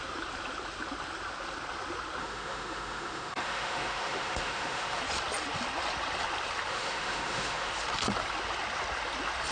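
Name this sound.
stream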